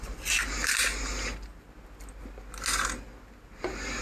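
Small retractable tape measure in a plastic case being handled and its tape pulled out. There are a few short clicks and rustles, the loudest about a second in and another near three seconds.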